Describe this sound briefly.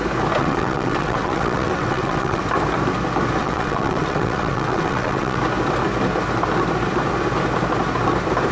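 Bingo ball blower machine running steadily, with balls lightly clicking and tumbling inside it as they are mixed between calls.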